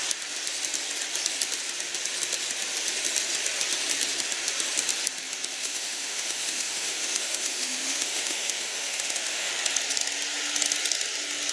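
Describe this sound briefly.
Model freight train of tank wagons rolling along model track: a steady fine rattle of small wheels over the rails and joints.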